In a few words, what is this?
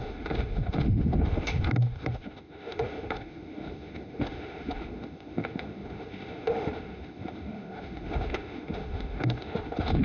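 footsteps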